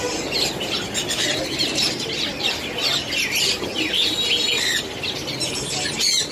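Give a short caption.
Many caged small songbirds chirping at once: a dense, continuous chatter of short, high chirps and calls overlapping from several birds.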